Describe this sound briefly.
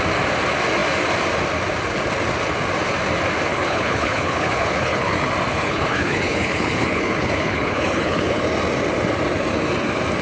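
Propane chip forge burning with its blower on, a steady loud rush of gas and air through a bed of broken firebrick.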